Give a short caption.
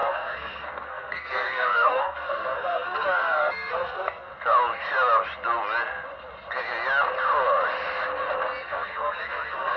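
CB radio chatter: voices coming through a radio's speaker, thin and narrow-sounding over a noise floor.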